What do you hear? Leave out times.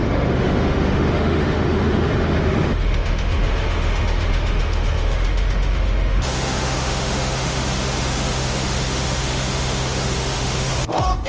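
Old GMC grain truck's engine running as it drives on gravel, with tyres crackling over the stones, in several short cuts.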